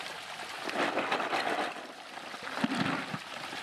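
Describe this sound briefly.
Shallow stream water running and splashing around a plastic basin and wading legs.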